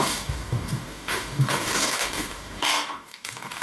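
Crackers crunching and crinkling inside a plastic package as they are crushed, in several irregular bursts, with a sharp click just before three seconds in and a short lull after it.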